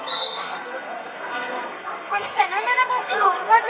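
Several children's voices chattering over one another, growing louder from about halfway through as the team gathers in a huddle.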